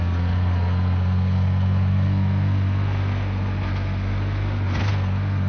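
Truck diesel engine running steadily, heard from inside the cab on the move, with a short knock about five seconds in.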